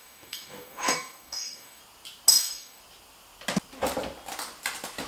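Light clinks and taps of glass and metal as a flush-mount ceiling light fixture is handled and taken apart. A few clinks ring briefly, the loudest about two and a half seconds in, and a quick run of taps comes near the end.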